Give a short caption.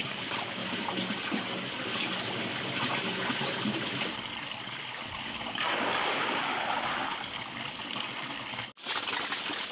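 Water splashing and sloshing as napa cabbage leaves are washed by hand in a basin, over a steady trickle of running water.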